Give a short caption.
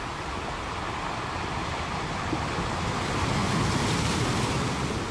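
Ocean surf.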